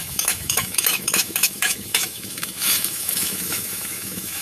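A utensil clinking and scraping against a dish and the pot as chopped onion and garlic are tipped in. It makes a quick run of sharp clinks over the first two seconds, then a short soft rustle about three seconds in.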